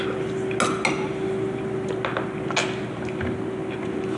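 A fork clinking sharply against a ceramic bowl a few times during the first three seconds of eating, over a steady low hum.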